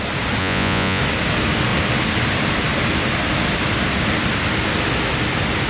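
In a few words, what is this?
waterfall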